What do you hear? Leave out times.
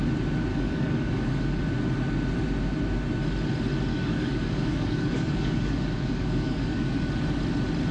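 Steady cabin noise of a jet airliner in flight, with the engines and rushing air making a loud, even low rumble and a few faint steady whines above it.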